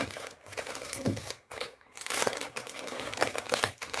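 Plastic mailing bag crinkling in irregular bursts as hands fold and press it closed around a packed parcel.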